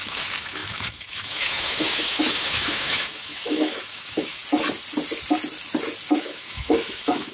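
Beef and green chillies sizzling in a frying pan over high heat. About one and a half seconds in there is a loud burst of sizzling lasting a second and a half. After that, a wooden spatula stirs and scrapes through the meat in repeated strokes.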